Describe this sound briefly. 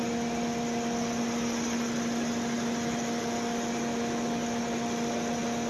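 Cummins KTA50-G8 V16 diesel generator set running steadily: a loud, even engine sound with several constant humming tones and no change in speed.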